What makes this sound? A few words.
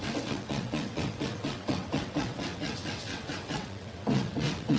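drawing strokes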